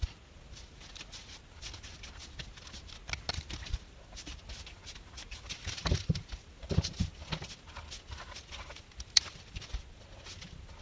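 Felt-tip markers and a pen drawing small circles on a sheet of paper on a tabletop: faint scratching with scattered light clicks and taps as caps and pens are handled and set down.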